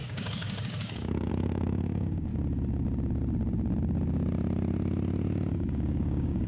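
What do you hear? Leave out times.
Harley-Davidson Fat Bob's V-twin engine running through a KessTech ESM3 exhaust, heard from on the bike.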